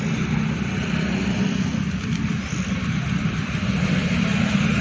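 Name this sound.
vehicle engine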